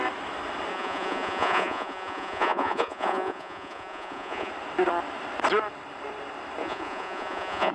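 RadioShack 20-125 portable radio hacked to sweep stations nonstop as a ghost box: steady static hiss broken every second or so by brief snatches of broadcast voices as it passes stations.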